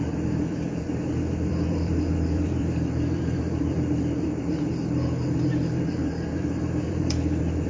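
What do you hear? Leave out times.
A steady low motor hum, unchanging throughout, with crickets chirping faintly in the background.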